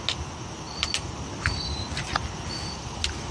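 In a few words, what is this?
insect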